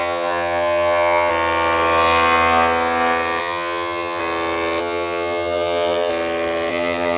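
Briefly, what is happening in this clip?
General International thickness planer running and planing a white pine board, a steady motor and cutterhead whine.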